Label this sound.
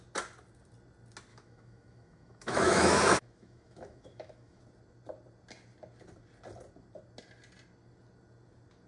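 blender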